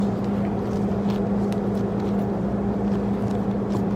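Steady low hum, with faint soft ticks from hands kneading and tucking a ball of lean yeast dough.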